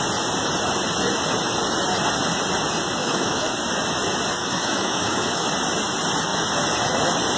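Steady rushing noise of a waterfall and river in a rocky gorge, an even hiss with no breaks.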